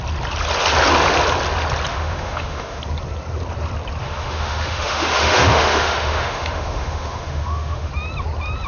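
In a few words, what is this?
waves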